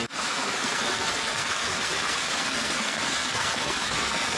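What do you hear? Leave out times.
Small cascade of water spilling over an earth bank into a river pool.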